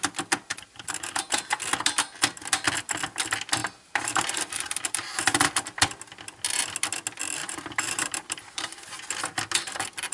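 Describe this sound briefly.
Dense, irregular clicking and rattling of plastic and metal as the main circuit board of a Toshiba RT-150S cassette recorder is worked loose from its plastic housing by hand.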